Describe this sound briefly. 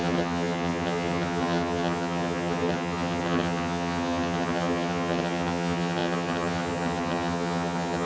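N700 series Shinkansen train rolling past as it enters the station: a steady, loud rumble of wheels and running gear with a faint hum.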